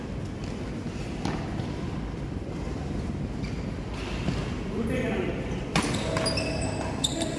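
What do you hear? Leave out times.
Badminton rackets striking a shuttlecock.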